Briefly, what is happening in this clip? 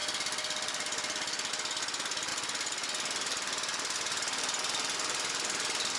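A Bars Sledopyt motor dog (motorized snow tow) pulling away over snow.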